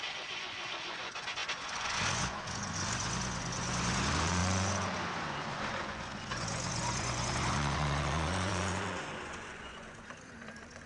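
Soviet GAZ dropside truck's engine pulling away and accelerating past, its pitch rising, dropping at a gear change about four to five seconds in, then rising again before it cuts back and fades away.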